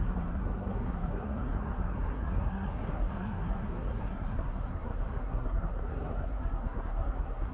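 Steady road noise of a car cruising at highway speed, about 58 mph, heard through a dash cam's microphone, with a low steady hum that fades out about two and a half seconds in.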